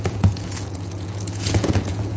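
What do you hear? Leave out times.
Tissue paper crinkling as oranges are unwrapped, with several light knocks as the fruit is set down in a plastic basket, over a steady low hum.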